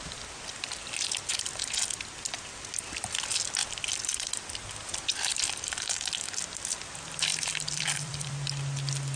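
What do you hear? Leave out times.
Hands squeezing and kneading waterlogged bar soap in a tray of foamy water: irregular wet squishing and crackling of the mush and lather.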